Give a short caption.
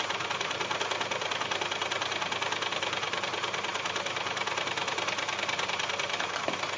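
Elna L4 four-thread overlocker running at a steady speed, stitching through four layers of upholstery fabric with a fast, even mechanical rattle. It is sewing fine.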